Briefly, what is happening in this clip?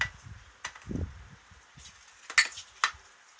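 Handling noise of a ceramic bowl of leafy greens: a handful of sharp clicks and light clinks.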